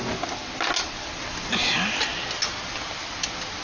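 Small steel hardware and a hand tool clinking: a sharp double clink about a second in, then a few lighter ticks, as a carburetor hold-down bolt, washer and lock washer are handled.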